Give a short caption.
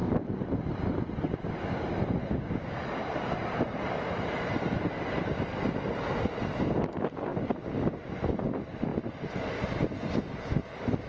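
NJ Transit train rumbling past on elevated track, hauled by an ALP-45DP dual-mode locomotive running on diesel, with a steady mix of engine drone and wheel-on-rail noise.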